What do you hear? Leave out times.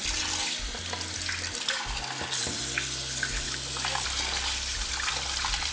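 Kitchen tap running steadily into a glass bowl of raw chicken drumsticks in a stainless steel sink, with splashing as hands rub and rinse the drumsticks under the stream.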